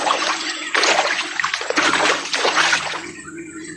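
Water splashing in repeated bursts about a second apart, dying down near the end: a big snakehead thrashing at the surface.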